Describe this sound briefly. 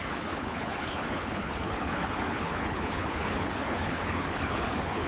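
Storm-driven sea, heavy surf breaking and washing over rocks in a steady, unbroken wash, with strong wind rumbling on the microphone.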